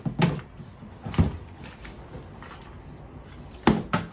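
A partly filled plastic bottle being flipped and landing on a tabletop: four short knocks, the last two close together near the end, as the bottle hits the table and tips over.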